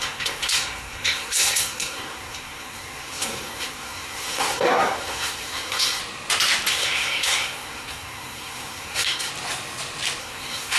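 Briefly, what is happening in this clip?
Irregular metal knocks, clanks and scrapes as a square-tubing shelf is handled and set against a sheet-metal backsplash, with a few longer scraping slides among the sharp taps.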